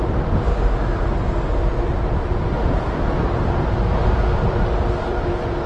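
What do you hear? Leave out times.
Steady low rumble with a faint steady hum: the surrounding street traffic mixed with a DC fast charger running mid-charge at about 32 kW.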